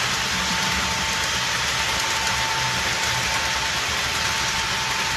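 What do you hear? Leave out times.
HO-scale model freight cars rolling on track, a steady hiss of wheels on rail, over the low drone of the SD45 sound decoder's 20-cylinder diesel engine sound from its small speaker. A steady high whine runs along with them.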